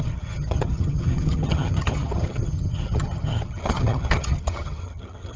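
Mountain bike descending a dirt forest trail at speed: wind rumble on the microphone, tyres on loose dirt, and the bike's frame and chain rattling over bumps in many sharp clicks and clatters. The rumble eases about one and a half seconds in, and it all gets quieter near the end.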